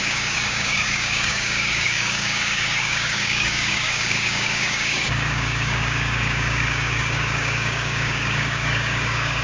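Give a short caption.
Pressure washer engine running steadily under the hiss of the high-pressure water jet spraying. The sound shifts abruptly several times.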